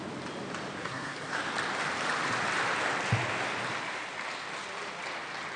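Large audience applauding, the clapping swelling about one and a half seconds in and easing slightly toward the end. A single short low thump sounds a little past halfway.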